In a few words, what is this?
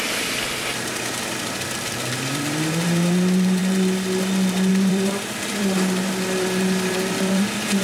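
concrete vibrator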